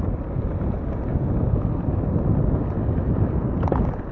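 Wind buffeting the microphone and the tyres of a homebuilt e-bike rumbling over a gravel track at speed, with a brief clatter of knocks near the end.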